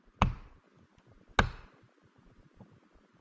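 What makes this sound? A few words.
wood chopping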